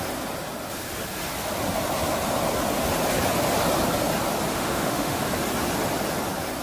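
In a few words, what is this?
sea waves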